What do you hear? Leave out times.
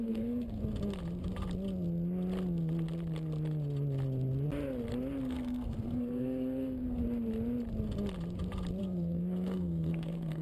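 Mitsubishi Magna front-wheel-drive V6 racing flat out on a gravel track. The engine note climbs, holds and drops again with throttle and gear changes, over a constant rush of gravel and wind noise.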